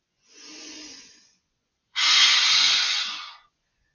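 A woman breathing deeply: a quieter inhale through the nose about half a second in, then a big, loud sigh out through the mouth lasting about a second and a half.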